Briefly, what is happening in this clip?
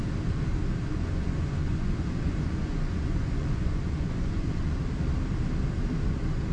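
Steady cabin rumble of a Boeing 777-300ER taxiing: its GE90 engines at taxi power and its wheels rolling on the taxiway, heard from inside the cabin.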